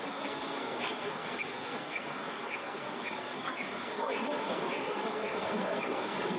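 Insects buzzing steadily and high-pitched, with a short chirp repeating about twice a second for several seconds.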